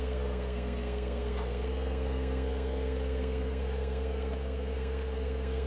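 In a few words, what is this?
tractor engine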